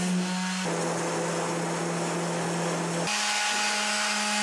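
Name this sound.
sander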